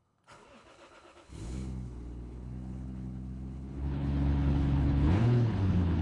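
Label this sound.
car engine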